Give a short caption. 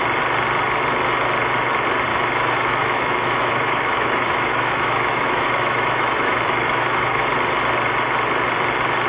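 Film projector running.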